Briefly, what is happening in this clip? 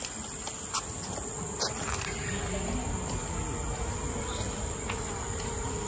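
Insects droning in a steady high-pitched whine.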